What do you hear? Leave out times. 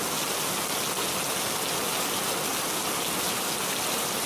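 Steady rain falling, an even hiss of many drops with a few sharper single drop ticks scattered through it.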